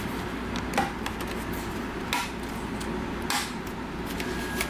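Clips of a Wacom Cintiq Companion 2's aluminium back casing popping loose as the case is pried and lifted off the tablet: three short sharp pops about a second apart, over a steady low hum.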